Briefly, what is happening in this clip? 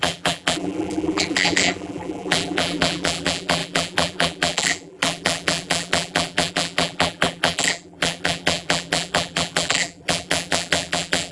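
Hand hammer striking a red-hot 3/8-inch square mild steel bar on an anvil, drawing out a long square taper.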